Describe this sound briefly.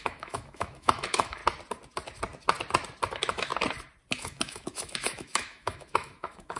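Paper page of a hardcover book flapped rapidly back and forth, a fast, continuous run of paper slaps and flutters.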